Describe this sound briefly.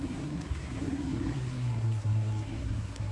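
A motor vehicle's engine running over a low traffic rumble.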